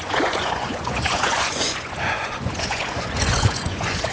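River water running, with wind buffeting the microphone.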